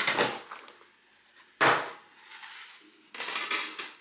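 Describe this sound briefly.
Metal canelé mold pan clattering: a few loud knocks and scrapes as the hot tray is handled at the oven. After a cut comes a quick run of knocks and clicks as the mold is tapped to turn the canelés out onto a wooden cutting board.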